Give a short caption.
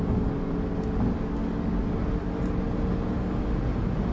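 A 2018 Audi RS3's five-cylinder engine with its non-OPF exhaust, heard from inside the cabin under hard acceleration.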